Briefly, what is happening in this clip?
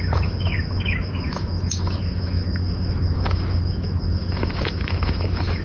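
Insects buzzing steadily at a high pitch, with scattered bird chirps, a low wind rumble and a few rustles and clicks.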